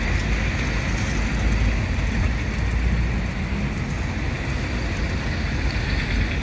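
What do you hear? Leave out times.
Steady low running noise from a tyre air inflator while a car tyre is filled.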